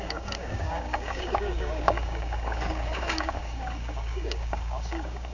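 Wind buffeting a camera microphone as a steady low rumble, with indistinct voices of people close by and a few small clicks.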